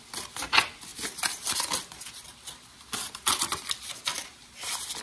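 Paper reading cards being handled and laid down on a table: irregular flicks and taps of card against card and table, in several short clusters.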